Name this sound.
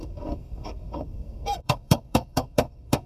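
hammer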